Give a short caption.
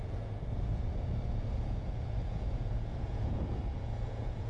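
Steady wind rush over the camera microphone of a moving sport motorcycle, with the 2012 Suzuki GSX-R 750's inline-four engine running underneath at cruising speed. The sound is a constant low roar with no distinct events.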